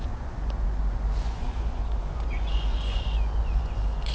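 Wind buffeting the microphone as a steady low rumble, with a brief high chirp about three seconds in and a short rustle near the end.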